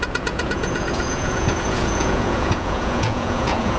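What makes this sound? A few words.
crossing signal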